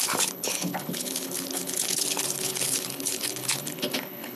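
Thin plastic pen bag crinkling and rustling as a pen is handled and taken out of its packaging, with scattered small clicks; loudest in the first second.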